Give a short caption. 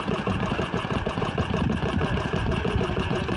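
An engine idling steadily, with an even, rapid firing rhythm that does not change.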